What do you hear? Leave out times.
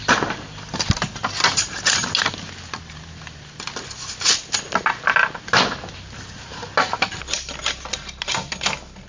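An irregular series of light knocks and clicks, some coming in quick clusters, the clatter of hand work with hard objects.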